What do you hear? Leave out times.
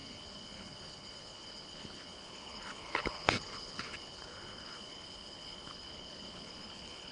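Steady high-pitched trilling of crickets and other insects, held on two steady pitches.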